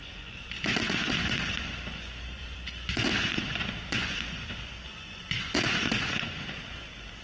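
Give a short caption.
Aerial firework display: a few single bangs over a high crackling hiss.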